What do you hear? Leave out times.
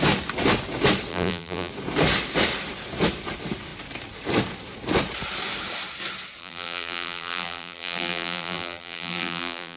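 Chicken sizzling in a frying pan: a steady hiss.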